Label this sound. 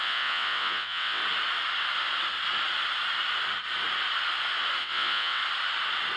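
spray can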